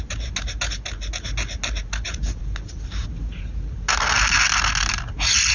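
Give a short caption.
Felt-tip art marker scratching over a colouring-book page in quick, light strokes.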